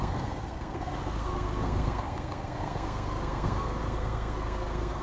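Small motorcycle engine running steadily at low speed, heard from the rider's seat, with a low rumble and a faint wavering whine.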